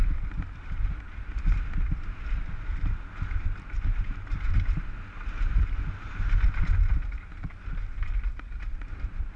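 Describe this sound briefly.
Downhill mountain bike ridden fast over a rough, dry, rooty dirt trail, heard from a helmet camera: wind buffeting the microphone over a constant rattle and rumble of the bike and tyres, with irregular jolts from bumps.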